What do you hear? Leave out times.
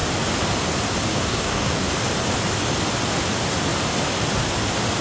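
Waterfall cascading over boulders: a steady, unbroken rush of white water.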